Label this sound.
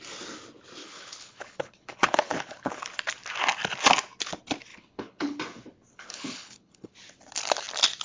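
card pack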